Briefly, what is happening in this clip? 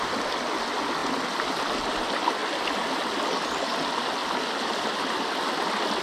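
Creek water rushing steadily over a low ledge into a shallow riffle, a constant splashing hiss.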